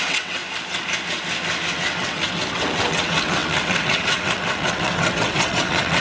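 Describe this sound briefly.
A diesel locomotive's engine running hard under load as it passes, trailing heavy black smoke, with steady wheel clatter over the rails.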